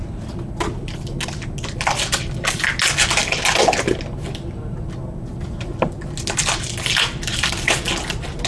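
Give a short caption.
Trading-card packs and cards being handled on a table: wrappers crinkling and rustling in short irregular bursts.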